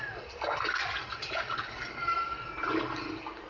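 Water splashing and sloshing in a plastic tub while a kitten is bathed, loudest about half a second in, with the kitten's thin mews: a short falling one near the start and a longer held one a little past the middle.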